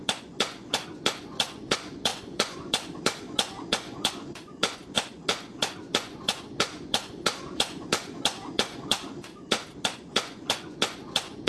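A long run of sharp, evenly spaced knocks, about two and a half a second, each with a short metallic ring. A brief rush of noise comes near the end.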